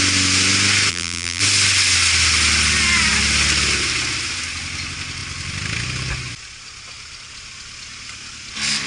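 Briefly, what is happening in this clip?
An off-road 4x4's engine revving up and down under load.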